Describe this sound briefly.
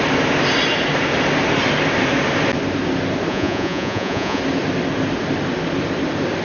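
A CNC plasma pipe-cutting machine running: a steady, loud rushing and rumbling machine noise.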